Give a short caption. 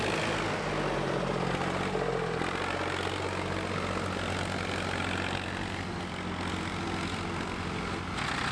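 Tractor diesel engine running under changing load, its pitch rising and falling.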